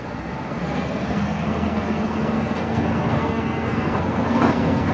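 Heavy truck's diesel engine running under load while reversing a multi-axle low-bed trailer, with the trailer's wheels and frame rattling past. It grows louder over the first couple of seconds, with a couple of sharp metallic clanks near the end.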